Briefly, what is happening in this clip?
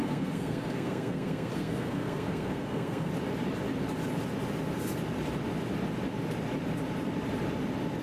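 JR Central KiHa 75 diesel railcar heard from inside the carriage: a steady rumble of the diesel engine and running gear, with a faint steady whine.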